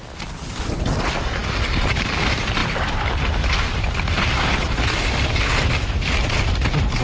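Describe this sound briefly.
Wind rushing and buffeting over the microphone of a skier on the move, with the hiss of skis running over snow.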